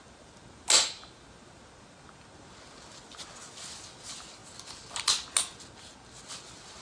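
A hyaluron pen, a spring-loaded needle-free filler injector, fires once into the chin with a sharp snap about half a second in. A few seconds later come softer handling rustles and two quick clicks close together.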